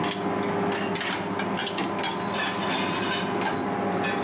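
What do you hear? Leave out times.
Restaurant kitchen sounds: a steady hum with oil frying in a deep fryer, and many clinks and taps of metal tongs, fry baskets and plates.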